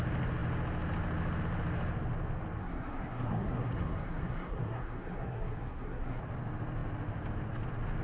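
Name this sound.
truck engine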